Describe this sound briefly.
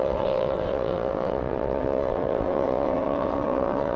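High-revving outboard engine of a tunnel-hull race boat running at speed, its pitch falling and rising several times as it passes and turns.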